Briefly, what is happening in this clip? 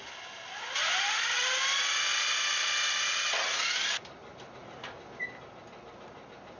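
Electric drill whining as it spins up, rising in pitch, and drills out a pop rivet that failed to set.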